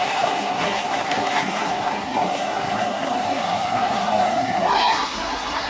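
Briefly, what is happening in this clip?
Rustling of a thin foam sheet being lifted and folded by hand.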